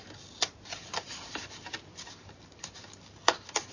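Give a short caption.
Card stock being handled: faint rustling and scraping of a folded paper card, with a few sharp clicks and taps.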